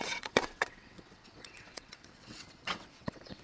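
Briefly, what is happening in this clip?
Thin kindling sticks crackling and snapping as they catch fire in a small folding steel fire stove.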